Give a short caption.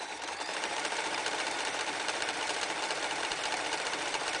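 Frister & Rossmann 503 electric sewing machine running at speed, stitching decorative stitches, with a fast, even stitching rhythm.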